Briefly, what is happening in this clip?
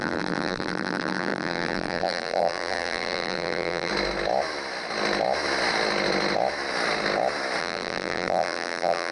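Stihl 029 two-stroke chainsaw running steadily, with about a dozen brief revs scattered through, each dropping back to a lower speed.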